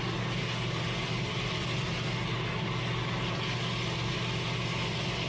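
Steady hum and airy hiss of a running fan, unchanging throughout.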